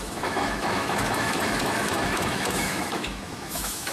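Spring-mounted vibrating screen shaking round metal pieces across its wire-mesh deck: a dense, continuous metallic clatter.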